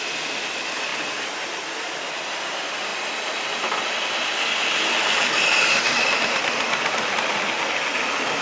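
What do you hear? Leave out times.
OO gauge model trains running along the track: a steady whirring and rattling of locomotives and coaches on the rails.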